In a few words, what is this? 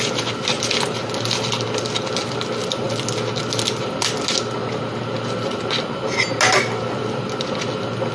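aluminium foil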